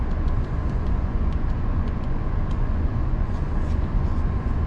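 Steady, loud low rumble with a faint steady whine: the running machinery of a stone-cutting CNC saw shop.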